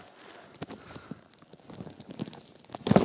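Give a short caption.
Scissors cutting and crinkling clear plastic tape wrapped around a seated person: scattered faint clicks and rustles.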